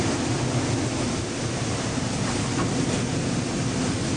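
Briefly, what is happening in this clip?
KONE inclined elevator cab travelling down its inclined track, a steady low rumble of the car in motion heard from inside the cab.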